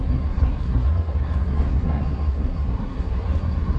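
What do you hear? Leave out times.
A BART Fleet of the Future rapid-transit car running on the rails, heard from inside the car: a steady low rumble with a thin steady whine above it and a few scattered clicks.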